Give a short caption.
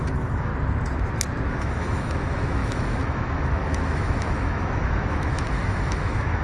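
Steady rushing roar of road traffic, with a few faint ticks over it.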